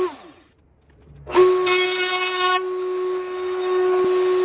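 Electric router mounted in a table, running with a steady high whine. The whine drops away and goes silent for about a second, then comes straight back and runs on as a board is fed past the bit to cut a groove.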